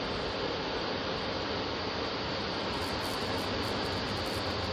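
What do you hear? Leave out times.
Touch-free car wash dryer blowers running, a steady loud rush of air heard from inside the car's cabin.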